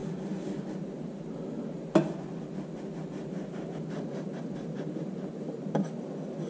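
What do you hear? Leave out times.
Small knocks and scraping from tools and parts being handled at a sand-packed moulding flask.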